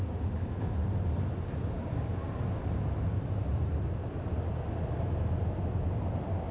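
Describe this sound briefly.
Railway station rumble from trains and station machinery.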